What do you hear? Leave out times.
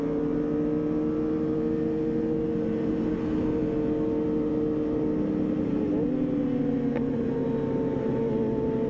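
Kawasaki ZX-25R 250 cc inline-four engine heard from the rider's seat, running at a steady cruise, its note drifting gently up and down in pitch with small throttle changes.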